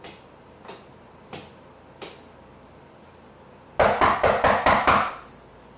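Someone knocking on a door, about seven quick, loud raps in just over a second, after a few faint, evenly spaced taps.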